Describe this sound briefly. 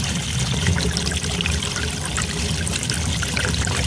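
Steady trickling, pouring water, an even running-water hiss with no breaks.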